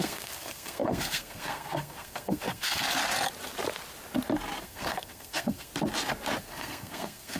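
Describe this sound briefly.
Freshly split wooden boards knocking and clattering against each other, with scraping, as they are picked up and laid onto a wooden frame.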